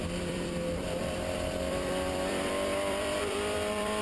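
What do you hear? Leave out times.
Race car engine heard from inside the cockpit under hard driving, its pitch climbing as it accelerates and dropping sharply at each gear change.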